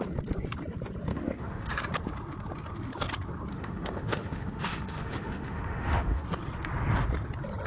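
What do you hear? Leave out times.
Masonry work with clay blocks and mortar: scattered knocks and scrapes of blocks and trowel.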